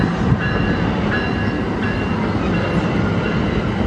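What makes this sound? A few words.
train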